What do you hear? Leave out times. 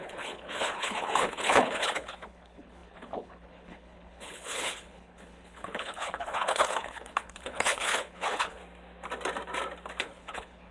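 Stiff plastic clamshell blister packaging being handled and pried open by hand: irregular clicks and several longer stretches of crinkling plastic.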